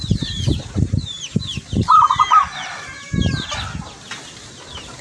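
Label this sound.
dove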